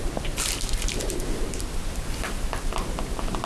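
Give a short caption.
Close-miked ASMR brushing: makeup brush bristles stroked over the microphone, giving scattered sharp crackles and clicks.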